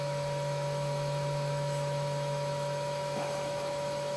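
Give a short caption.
Steady electrical hum made of several fixed tones.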